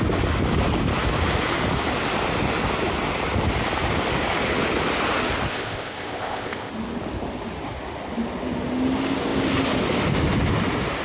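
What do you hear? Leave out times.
Wind buffeting the microphone and water rushing past a jet ski under way, in heavy low gusts.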